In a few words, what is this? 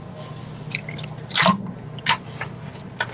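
handling noise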